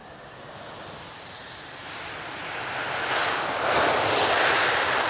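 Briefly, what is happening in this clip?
A Mitsubishi F-2 fighter's single General Electric F110 afterburning turbofan on the takeoff roll.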